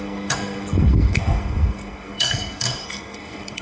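Metal spoons clinking against ceramic soup bowls and plates: a few sharp clinks that ring briefly, the loudest about two and a half seconds in. About a second in there is a low rumbling thud.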